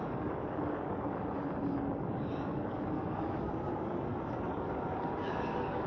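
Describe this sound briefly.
Steady rush of wind on the microphone and tyre noise from an Eahora Juliet e-bike riding under throttle on pavement, with a faint motor whine that shifts a little in pitch.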